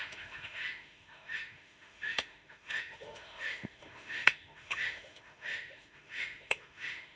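Close-up eating sounds: sucking and smacking on a piece of cooked chicken held in the hand, with repeated short wet mouth noises and a few sharp smacks.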